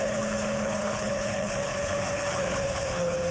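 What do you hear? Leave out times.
Brushless motors and 5-inch propellers of an FPV quadcopter heard from on board: a steady whine that dips and rises in pitch with the throttle, over a constant rush of air.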